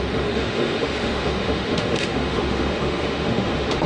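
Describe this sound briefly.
A few light clicks and taps of small metal parts being fitted by hand to a model oscillating steam engine.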